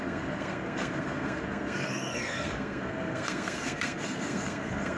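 Sheet of origami paper being folded and creased by hand on a hard tile floor: soft rubbing, with a couple of sharp clicks about three and a half and four seconds in, over a steady background hiss. A brief high chirp about two seconds in.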